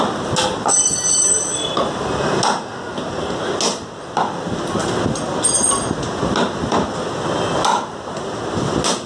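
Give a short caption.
Butcher's cleaver chopping mutton on a wooden chopping block: sharp, irregular chops, some in quick runs, some after short pauses.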